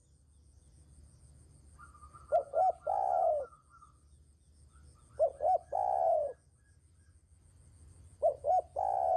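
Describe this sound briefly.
Female spotted dove cooing, a call to a male.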